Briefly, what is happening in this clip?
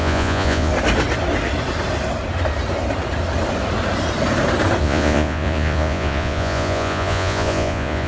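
Double-stack container cars of a freight train rolling past at track side: a steady rumble and clatter of steel wheels on the rails, with a steady whine from the wheels over it.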